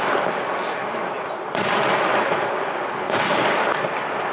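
Aerial firework shells bursting overhead, with sharp reports about one and a half seconds in and again a second and a half later, and weaker ones between, over a continuous wash of noise from the display.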